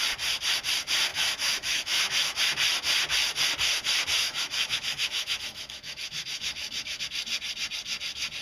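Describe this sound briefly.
A fiberglass boat hull being sanded by hand, in quick, regular back-and-forth strokes.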